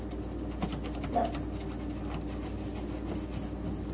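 Steady low hum, with a few faint clicks and taps about a second in as a hand works the ice maker water line onto the refrigerator's inlet valve fitting.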